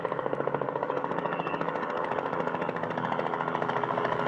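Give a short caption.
Low-flying helicopter's rotor chop building as it passes overhead, mixed with off-road race car engines running hard over the whoops.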